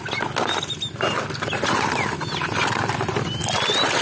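Muddy plastic toys knocking and clattering as they are handled in a plastic basket. About three and a half seconds in, water sloshing and splashing as a toy is scrubbed by hand in a tub of muddy water.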